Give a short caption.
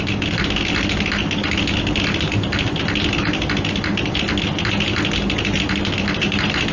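Fast, continuous two-handed typing on a Venn by Gok mechanical keyboard built with a carbon-fibre plate, leaf-spring sandwich mount, no case dampening, Bolsa Supply Zaku switches and GMK Dots keycaps: a dense stream of key clacks with a few brief pauses.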